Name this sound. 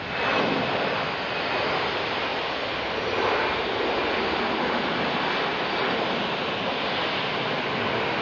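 jet engine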